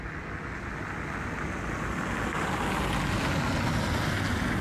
Sound effects > Vehicles
A car passing by in Tampere, Finland. Recorded on an iPhone 16's built-in microphone. This clip is recorded for the COMP.SGN.120 Introduction to Audio and Speech Processing course project work in Tampere University.